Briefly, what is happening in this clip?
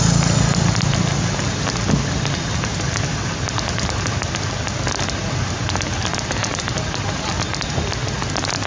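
Rain falling in irregular drips and patters, faint and steady.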